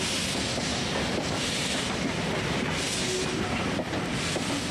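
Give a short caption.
Coaches of a steam-hauled train rolling out over pointwork, wheels clicking steadily over the rail joints.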